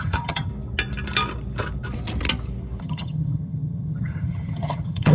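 Metal clicks and clinks of needle-nose pliers gripping and pulling wire terminals off a hermetic compressor's terminal pins: several light clicks over the first couple of seconds. A single louder knock near the end.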